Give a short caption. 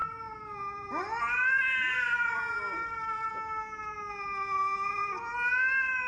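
Domestic cats caterwauling at each other face to face.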